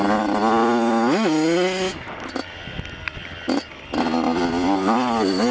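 Yamaha YZ85 two-stroke single revving hard under throttle with a quick blip, backing off for about two seconds, then pulling hard again with wavering revs before easing off near the end.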